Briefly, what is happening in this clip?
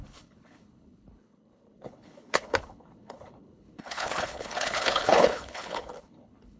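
Small clicks and clacks of die-cast minicars being handled and set into a plastic carrier case.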